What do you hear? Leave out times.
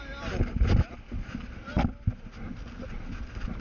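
Steady low rumble of a fire engine running.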